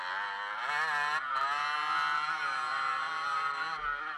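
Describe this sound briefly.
Dirt bike engine ridden hard at close range, its pitch repeatedly rising and falling as the throttle opens and closes through the turns and gear changes.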